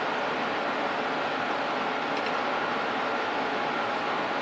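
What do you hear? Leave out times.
Steady mechanical hum and hiss of a workshop background machine, even throughout.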